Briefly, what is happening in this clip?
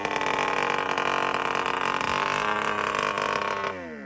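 Tuned MBK Booster two-stroke scooter engine idling steadily through a smashed, holed exhaust pipe.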